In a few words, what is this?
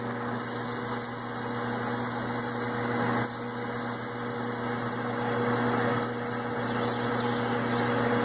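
lathe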